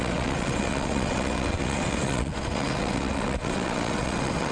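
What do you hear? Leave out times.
Jet engines of an Embraer 190 airliner (GE CF34-10E turbofans) making a steady, loud rushing noise as the aircraft lands and rolls out on the runway.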